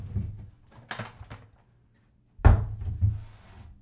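Hard plastic Glock pistol case being handled on a table and opened: a sharp click about a second in, then a louder thump and plastic clatter a little before three seconds as the lid comes up.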